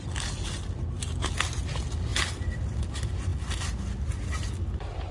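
A hand tool digging into forest soil and dry leaf litter around a small plant. It makes a run of irregular, faint scrapes and crunches that stop about five seconds in.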